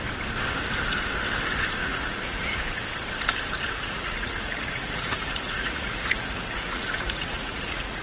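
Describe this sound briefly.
Flowing creek water running steadily and lapping against a kayak's plastic hull, with scattered small splashes and drips.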